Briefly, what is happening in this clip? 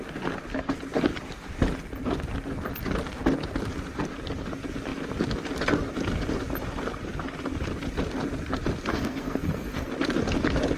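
Commencal Meta Trail 29 mountain bike descending a rocky trail: constant clatter and rattle of tyres, chain and frame over stones, with many sharp knocks from rocks and drops.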